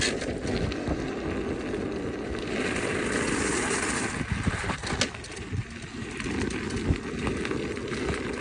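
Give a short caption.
Riding noise from a KingSong S22 electric unicycle on a rough dirt trail: a continuous rumble of wind and tyre on the ground, broken by frequent knocks and jolts from bumps and stones.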